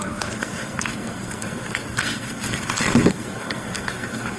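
Scattered light clicks and handling noises from scissors and duct tape, the scissors being handled and set down on a rubber mat, with a short cluster of handling noise a little past the middle.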